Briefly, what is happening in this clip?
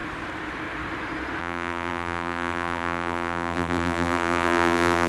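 A car drives past over the level crossing, with tyre noise and engine hum.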